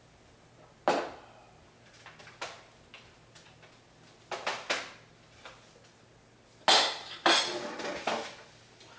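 A mug and a plate set down on a wooden table and a carton handled: a series of separate clinks and knocks of crockery on wood. The loudest two come close together about six and a half seconds in.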